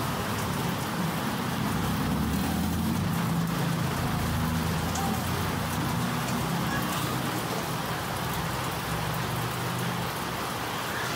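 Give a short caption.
Steady crackling sizzle of hot oil deep-frying at a banana-fritter stall, with a faint low murmur of market background under it.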